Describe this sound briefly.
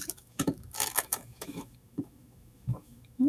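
Fingers rolling a sheet of honeycomb-textured beeswax around a wick on a wooden tabletop.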